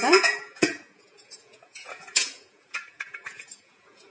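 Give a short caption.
Stainless-steel kitchenware clinking and knocking as a steel plate, a knife and a steel cooking vessel are handled and set down, in scattered separate knocks.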